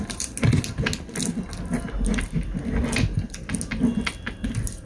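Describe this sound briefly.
Irregular clicks and rustling.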